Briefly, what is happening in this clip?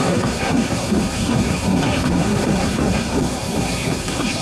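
Model locomotive crashing through a model wooden barn.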